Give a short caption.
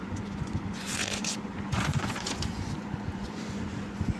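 A page of a school textbook being turned.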